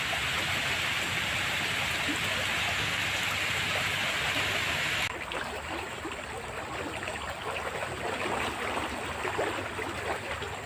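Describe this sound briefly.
A fast-flowing, rain-swollen ditch rushing steadily over the bank edge.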